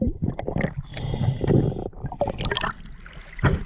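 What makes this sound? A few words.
scuba bubbles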